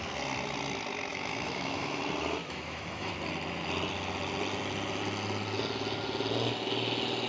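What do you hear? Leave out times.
Antique farm tractor's engine working hard under load while pulling a weight-transfer sled.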